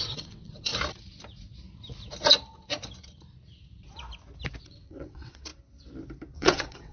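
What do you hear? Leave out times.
Scattered sharp metallic clicks and clinks of a spanner on a Honda motorcycle's rear axle nut and wheel hardware, over a steady low background rumble.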